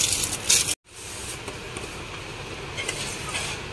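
Steady background noise of a shop floor, a low even hiss with no distinct events. It is preceded by a louder noisy stretch that cuts off abruptly about a second in.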